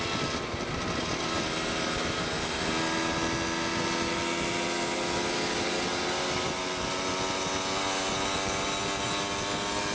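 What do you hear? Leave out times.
Two-stroke moped engine running under way, its pitch slowly climbing as speed builds.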